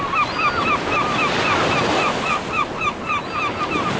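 A gull calls in a quick series of short, hooked calls, about three a second and spacing out toward the end, over a steady hiss of surf.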